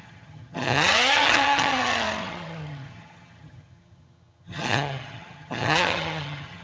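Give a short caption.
BMW M6 E63's 5.0-litre S85 V10 revved hard while parked, through an iPE Innotech valved performance exhaust.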